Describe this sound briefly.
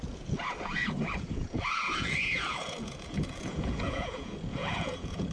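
Wind buffeting the microphone over sea water washing against a boat's hull as a spinning reel is cranked.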